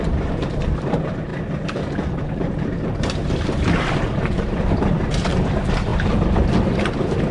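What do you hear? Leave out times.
Fishing boat at sea: a steady low engine rumble under wind and water noise, with scattered clicks and knocks on board.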